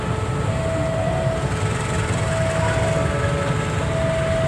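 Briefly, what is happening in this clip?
GE CM20EMP diesel-electric locomotive running with a steady low rumble as it slowly hauls ballast wagons closer, growing gradually louder.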